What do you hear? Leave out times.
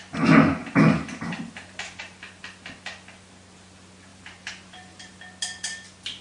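Chopsticks clicking and scraping against a ceramic rice bowl as rice is shovelled in: many quick, light clicks.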